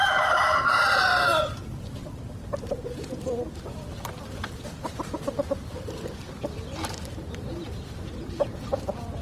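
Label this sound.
rooster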